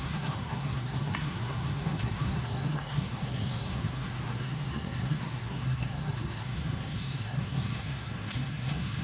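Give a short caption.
Outdoor ambience: a steady high-pitched insect drone over a low rumble.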